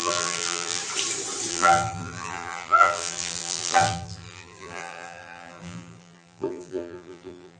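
Water running from a bathroom sink tap. It stops about two seconds in, runs again for about a second, then stops. A few light knocks and clicks follow.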